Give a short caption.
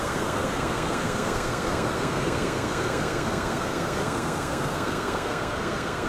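Water pouring over a low river weir, a steady rushing splash with no breaks.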